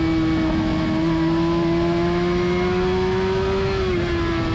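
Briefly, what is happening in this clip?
A 2006 Suzuki GSX-R750's inline-four engine at high revs on a racetrack, heard onboard with heavy wind rush.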